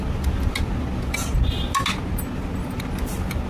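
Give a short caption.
Small plastic toy dishes and containers in a toy kitchen cupboard clicking and tapping as they are handled.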